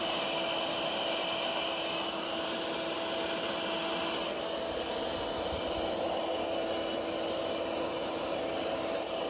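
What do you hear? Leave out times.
Small handheld Milwaukee blower running at one constant speed, a steady whine over a rush of air.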